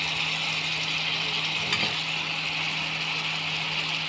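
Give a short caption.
Tomato and onion masala sizzling steadily in a pan over an induction cooktop, with the cooktop's steady low hum underneath.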